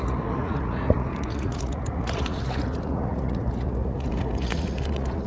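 Steady low rumble of wind on the camera microphone, with one sharp click about half a second in and a few faint ticks from handling.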